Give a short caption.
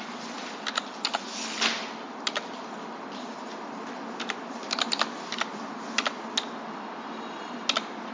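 Computer keyboard being typed on: scattered key clicks in a few short runs with pauses between, over a steady faint hum.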